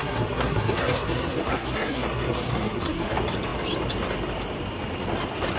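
Motorcycle tricycle riding along a concrete road: the engine and road rumble run steadily under a constant rattling and clicking from the vehicle's frame and body.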